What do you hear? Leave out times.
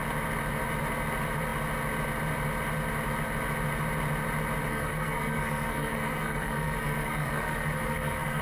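Helicopter's engine and rotor running steadily on the ground, with a constant hum and whine and no change in pitch. It is heard close up, from a camera mounted on the fuselage.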